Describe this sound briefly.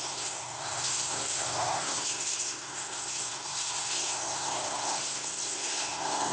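Husqvarna 226R brushcutter's two-stroke engine revving up and down as it cuts tall grass.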